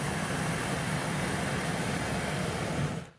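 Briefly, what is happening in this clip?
Hot-air balloon propane burner firing into the envelope during hot inflation on the ground.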